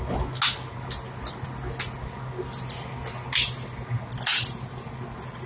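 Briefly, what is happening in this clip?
Boiled lobster tail shell cracking and crackling as it is pulled apart by hand: sparse, irregular sharp cracks.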